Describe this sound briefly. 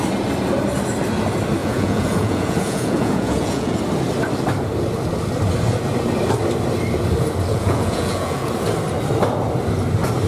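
Container wagons of a long freight train rolling past close by, a steady loud rumble of wheels on rail.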